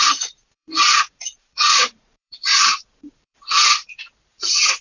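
A plastic weaving strip scrapes against the weave as it is worked into a basket, making six rasping swishes about once a second.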